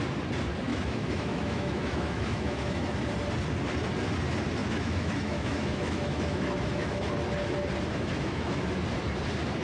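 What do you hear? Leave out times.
Freight cars of a mixed freight train rolling past, their wheels clicking over the rail joints in a steady clickety-clack. A faint thin whine comes and goes.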